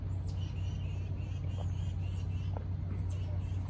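Small birds chirping: a run of short repeated notes, about four a second, and a couple of high down-slurred whistles near the start and near the end. A steady low hum sits underneath.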